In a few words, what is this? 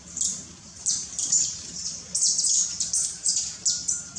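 bird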